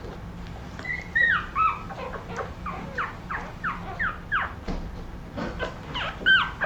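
Australian terrier puppies squeaking and whimpering faintly: many short, high, falling squeals, two or three a second, starting about half a second in.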